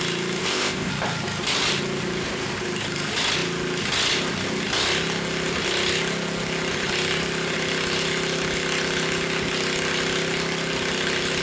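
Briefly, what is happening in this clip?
Predator 459 cc single-cylinder engine on a chopper motorcycle running steadily on the bench.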